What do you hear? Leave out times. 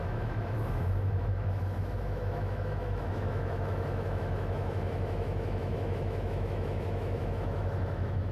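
Tugboat's diesel engine running steadily under way, a loud low drone with a constant hum, heard from on board the boat.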